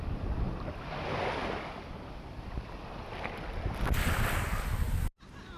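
Wind noise on the microphone over small waves washing in shallow water, with a louder rush of hiss about four seconds in that cuts off abruptly just after five seconds.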